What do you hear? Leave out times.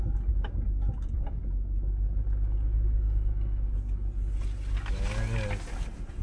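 2004 Range Rover HSE's 4.4-litre V8 and tyres making a steady low rumble as it creeps along a rough dirt trail, heard from inside the cabin.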